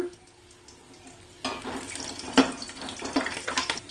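Perforated metal skimmer stirring and scraping in a large aluminium pot of hot oil, fried onions and green chillies, with sizzling and a run of sharp clinks. It starts about one and a half seconds in and stops shortly before the end.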